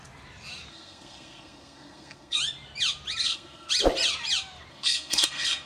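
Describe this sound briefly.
Parakeets squawking in bouts of fast, harsh repeated calls.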